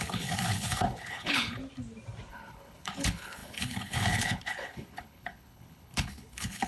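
A kitchen knife slicing through a raw white onion held in the hand, with crisp cutting rasps and the cut pieces dropping onto a wooden cutting board, with a few sharp taps along the way.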